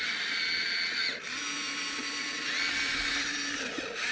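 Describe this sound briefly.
Electric motors and gearboxes of a Huina 1593 RC model excavator whining as it works, with the pitch shifting as the controls change.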